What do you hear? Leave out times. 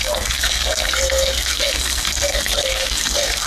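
Stream water spilling over a small concrete weir and splashing into the pool below: a steady, even rush of falling water.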